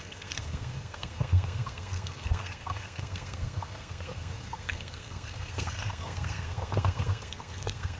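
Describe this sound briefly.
Kayak paddling on choppy water.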